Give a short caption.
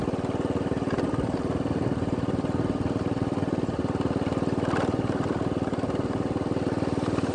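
Motorcycle engine running steadily while riding along a rutted dirt track, with a few faint knocks along the way.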